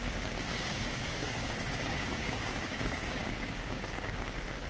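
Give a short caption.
Steady rain falling on a street awash with hailstones and meltwater, a continuous even hiss.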